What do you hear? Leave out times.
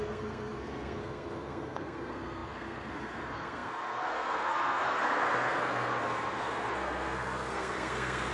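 Road traffic on a town street.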